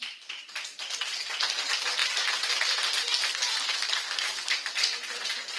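Theatre audience applauding. The clapping swells about a second in, holds, and eases off near the end.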